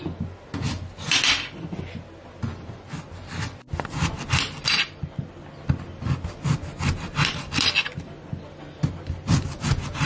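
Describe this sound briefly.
Kitchen knife sawing through raw butternut squash in repeated strokes, cutting it into rounds. Each slice ends in a cluster of sharp clicks as the blade meets the glass cutting board.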